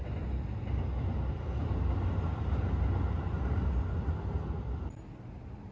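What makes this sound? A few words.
vehicle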